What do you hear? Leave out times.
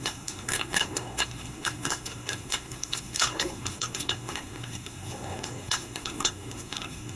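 Irregular light clicks and taps of a screwdriver and machine screws being worked by hand into the tapped holes of an aluminum mounting plate, the screws needing to be screwed in rather than pushed through. A faint steady hum lies beneath.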